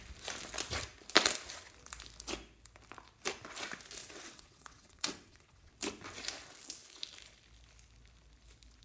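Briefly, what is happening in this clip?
Hands squishing, stretching and pressing clear slime packed with glitter and floam beads.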